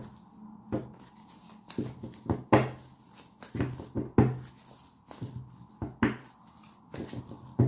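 Tarot cards shuffled by hand, the deck slapping and tapping in short, sharp bursts at an irregular pace of roughly one or two a second.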